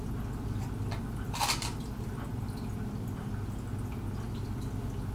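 Makeup pencils clicking against each other in a cup as one is picked out, with a louder clack about one and a half seconds in. Under it runs a steady low hum and faint water trickle, like an aquarium's pump.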